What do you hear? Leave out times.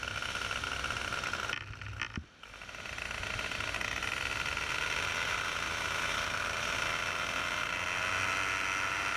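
Paramotor engine and propeller running steadily in flight, a constant drone with a strong high-pitched tone.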